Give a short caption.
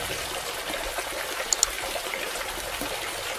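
Water from a small DIY submersible pump pouring out of a pipe spout in a steady stream and splashing onto bare soil.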